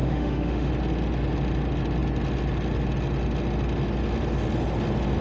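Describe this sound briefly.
Steady engine and road noise heard from inside the cabin of a moving vehicle, a continuous low drone with an even level.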